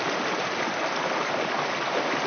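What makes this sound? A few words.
river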